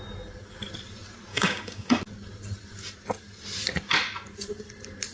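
A few faint, scattered clicks and a short snip as a small gold-plated speaker plug is handled and a piece of red heat-shrink tubing is cut to length and fitted over it.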